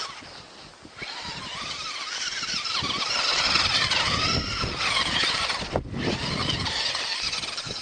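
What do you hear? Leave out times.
Traxxas Rustler electric RC truck's brushed motor and gear train whining under throttle as it drives on snow.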